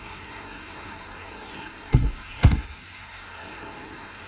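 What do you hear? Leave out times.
Three sharp thumps of computer keyboard keys being struck.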